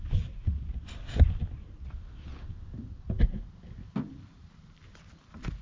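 Camera being handled and set down: a few dull knocks and rustles, fading to near silence near the end.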